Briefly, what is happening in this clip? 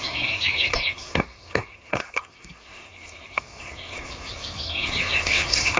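A knife splitting small sticks of kindling, wood on wood.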